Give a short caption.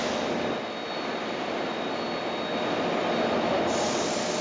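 NJ Transit Arrow III electric multiple-unit railcar moving along the platform under the train shed, a dense steady run of motor and wheel noise growing nearer.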